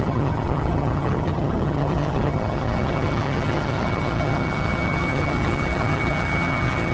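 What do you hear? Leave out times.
Search-and-rescue helicopter, a twin-turbine Leonardo AW139, running loud and steady as heard at its open cabin door during a winch lift.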